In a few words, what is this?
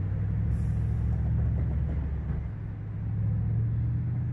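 tram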